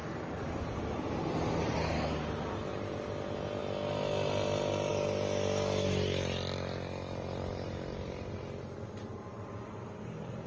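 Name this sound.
motorcycle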